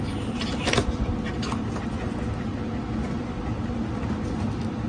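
Light handling noises as items are unpacked: a sharp click at the start and another about a second in, then a few faint ticks, over a steady low hum.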